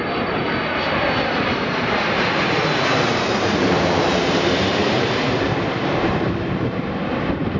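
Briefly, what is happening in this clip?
Airbus A330-300 airliner on final approach with landing gear down, its twin jet engines running with a high whine as it passes low overhead.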